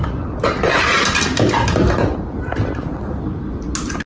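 Spoon scraping and clinking against a cooking pot as cooked rice is scooped out and layered for biryani, busiest for about a second and a half in the middle, with a few lighter clinks around it.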